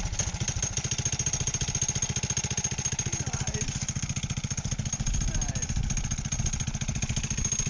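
Homemade ATV's 6 hp Briggs & Stratton single-cylinder engine running steadily, with a fast, even exhaust beat.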